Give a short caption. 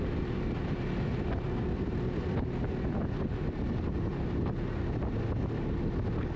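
Ski-Doo snowmobile engine running steadily at cruising speed, heard from the rider's seat, with wind noise on the microphone.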